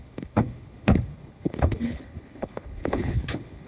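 Several irregular knocks and thuds of footsteps on wooden deck boards, with a door being handled as the walker goes into the house.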